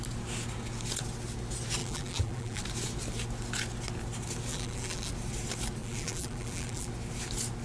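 Trading cards being handled and flipped through by hand: a few faint, scattered clicks and slides of card stock over a steady low hum.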